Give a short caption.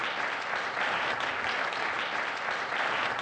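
Audience applauding steadily.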